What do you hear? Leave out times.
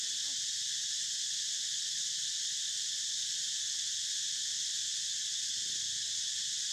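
A steady, high-pitched insect chorus, loud and unchanging.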